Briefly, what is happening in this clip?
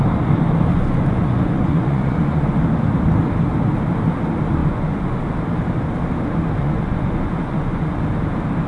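Steady road and engine noise inside a car's cabin while it drives through a road tunnel, with a constant low hum.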